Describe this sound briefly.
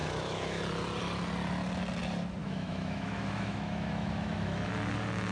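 Heavy off-road trucks' engines revving hard in deep mud, the pitch rising and falling again and again as the drivers work the throttle.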